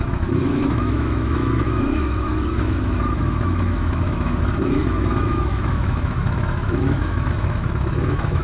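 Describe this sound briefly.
Enduro dirt bike engine running while riding a trail, its note wavering up and down with the throttle.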